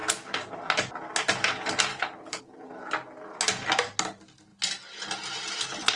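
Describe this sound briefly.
Glass marble rolling and clattering around a homemade all-wood pinball machine, with the wooden flippers clacking and the ball knocking against the wooden rails, a dense run of clicks and rattles.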